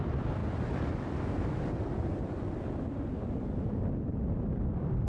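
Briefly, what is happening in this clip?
Airflow buffeting the microphone in paraglider flight.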